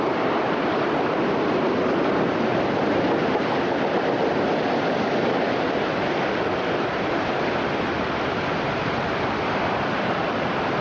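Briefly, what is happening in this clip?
Heavy storm surf breaking against a stone seawall and slipway: a loud, unbroken wash of noise with no separate crashes standing out.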